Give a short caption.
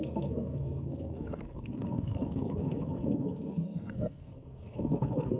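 Underwater sound heard through a GoPro housing.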